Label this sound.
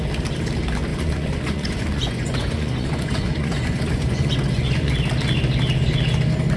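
songbird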